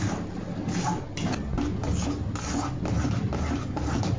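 A metal spoon stirring thick, sugary semolina kesari in a metal pan: repeated scraping, rubbing strokes against the pan, about two to three a second, as the sugar is worked in and the mixture loosens.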